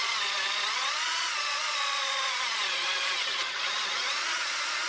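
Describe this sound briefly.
Hitachi power drill spinning a diamond core hole saw as it cuts slowly into a pine board.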